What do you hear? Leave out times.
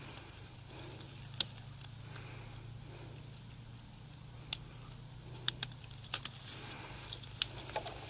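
Dry twigs and leaf litter rustling and crackling among brush.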